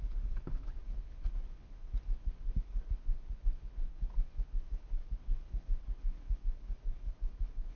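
Wind buffeting the camera microphone: an uneven low rumble of soft thumps that never settles into a rhythm.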